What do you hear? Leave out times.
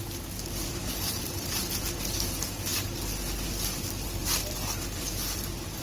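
A hand kneading wet, shaggy pizza dough in a plastic tub: soft, irregular squishing and patting as the dough is pressed and folded.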